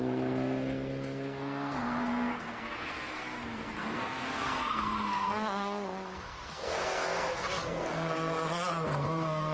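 Rally car engines running hard through tight bends, with a drop in pitch about one and a half seconds in as the driver shifts or lifts, and tyre squeal partway through. After a short dip the engine note of a second car takes over.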